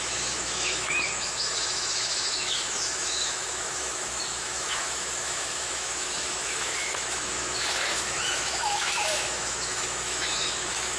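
Rural tropical ambience: a steady high-pitched insect drone with a few short bird chirps, and a brief rustle of leafy branches near the end.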